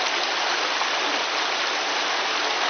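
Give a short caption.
Shallow creek water running steadily over rocks in a riffle.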